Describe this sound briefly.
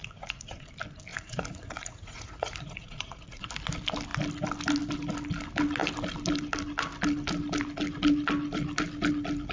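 A silicone-coated balloon whisk beating a wet batter of flour, water and oil in a glass bowl: rapid, dense wet clicking of the wires against the glass.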